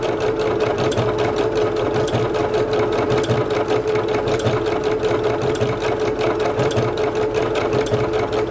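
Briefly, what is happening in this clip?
Household electric sewing machine sewing an overlock stitch through fabric with an overlock foot.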